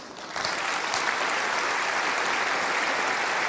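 Audience applause, breaking out sharply about half a second in and then holding steady.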